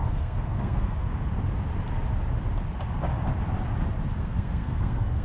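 Steady low rumble of a car driving on city streets, heard through a camera mounted on the outside of the car: road, tyre and wind noise with traffic around it.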